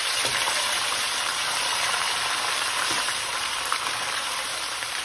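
Chopped tomato sizzling in hot oil with fried onions and whole spices in a nonstick kadai: a steady frying hiss. A slotted spatula stirring it gives a couple of soft knocks.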